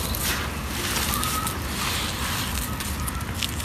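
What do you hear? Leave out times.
Dry red clay lumps crumbled by hand, with the loose dirt and grit pouring down in a run of small crackles and crunches. A steady low rumble of wind on the microphone runs underneath.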